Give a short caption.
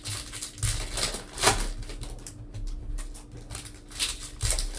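Trading-card pack wrappers crinkling and being torn open, with cards handled and stacked in between. The rustling is irregular, with a few sharper snaps along the way.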